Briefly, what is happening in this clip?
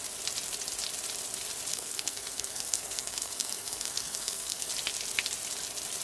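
Steady rain: an even hiss of falling rain dotted with many small, sharp drop ticks.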